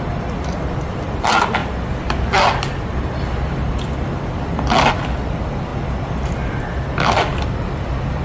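Four short scrapes and crinkles of a metal spoon against a plastic tub and bowl, as green vegetable puree is poured over chopped vegetables and stirred, over a steady low hum.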